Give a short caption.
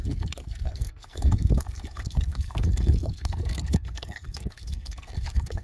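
Muddy water trickling and pouring out between broken bricks into a puddle, steady and splashy, with an uneven low rumble underneath that swells and fades.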